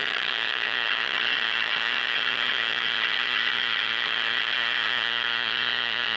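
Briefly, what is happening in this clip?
Paramotor engine and propeller running steadily at a high drone, heard close up from the onboard camera with wind rush over the microphone.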